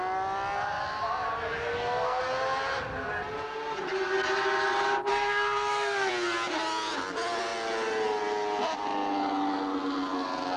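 Honda RC166 250cc inline-six four-stroke Grand Prix racing motorcycle accelerating hard away up the straight. Its high-pitched engine note climbs through the revs and drops sharply at each upshift, about three times.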